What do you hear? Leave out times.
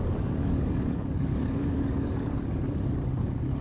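2008 KTM 530 EXC's four-stroke single-cylinder engine running continuously as the dirt bike is ridden, its pitch rising and falling with the throttle.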